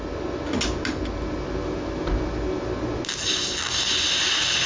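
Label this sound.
welding arc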